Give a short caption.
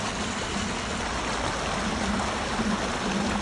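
Storm runoff rushing steadily along a shallow channel of flowing rainwater over grass and fallen leaves.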